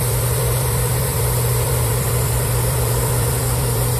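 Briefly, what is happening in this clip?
Caterpillar 938G wheel loader's diesel engine running steadily under load, driving a front-mounted two-stage snow blower as it cuts into a snow bank. A constant deep hum with an even rush of noise over it, unchanging in level.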